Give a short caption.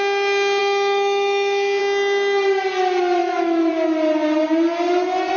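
A siren holding a loud, steady tone.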